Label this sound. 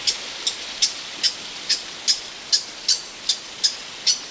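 mink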